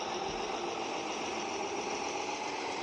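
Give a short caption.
Radio-controlled model tractor's motor and drive whining steadily while it hauls a loaded dump trailer through soil, several pitches shifting up and down as it works.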